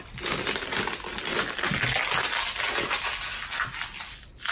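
Peeled-off clear packing tape being crumpled and balled up in the hands: a dense run of small crackles and clicks, with a brief lull near the end.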